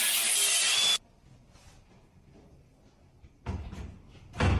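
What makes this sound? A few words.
cordless drill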